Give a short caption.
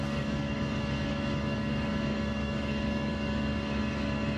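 Cabin noise of an Airbus A321 in flight, heard from a window seat over the wing: its jet engines and the rushing air make a steady drone, with a constant low hum and several held tones.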